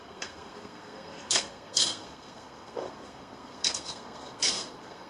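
Hard plastic toy parts being handled and fiddled with: faint, sparse clicks and taps, about half a dozen, spread over the few seconds.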